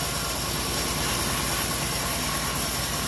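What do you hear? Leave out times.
Homemade bandsaw mill running steadily while its blade saws lengthwise through a mahogany plank.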